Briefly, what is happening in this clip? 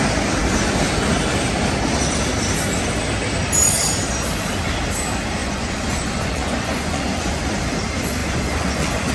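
Freight cars of a loaded train rolling past at close range: a steady rumble of steel wheels on rail.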